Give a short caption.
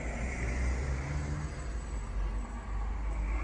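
Street traffic: a steady low rumble of vehicle engines.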